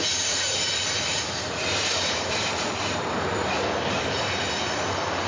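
Freight train cars rolling past on steel rails, with a steady rushing clatter and thin, high squealing from the wheels against the rail.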